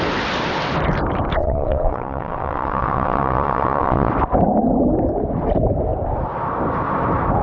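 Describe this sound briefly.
Lake Superior waves washing over a camera at the waterline: water sloshing, rushing and gurgling around the microphone as it dips in and out of the water, the sound muffled for most of the time.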